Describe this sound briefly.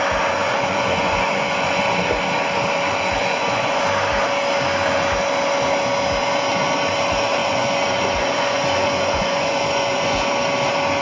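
Cordless 20V ash vacuum (Ash Vault Pro) running steadily with a constant whine over the rush of air, its hose sucking fly ash out of a pellet grill's burn pot.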